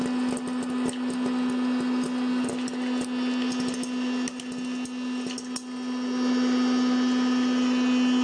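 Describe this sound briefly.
Electric hot-air popcorn maker running: its fan motor hums steadily, and over it comes a run of light clicks from kernels popping and being blown out of the chute.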